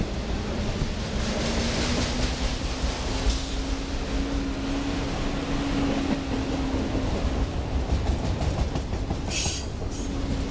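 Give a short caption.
Freight train of autorack cars rolling past close by: steady rumble and clatter of steel wheels on the rails.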